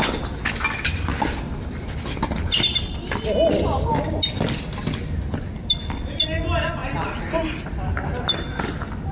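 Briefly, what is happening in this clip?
Tennis balls struck with rackets and bouncing on a hard court during a doubles rally.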